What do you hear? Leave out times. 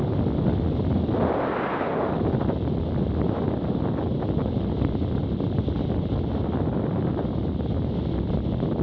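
Wind buffeting the microphone of a camera on a BMW F800GS motorcycle riding at road speed, a steady low rush with the ride's rumble underneath.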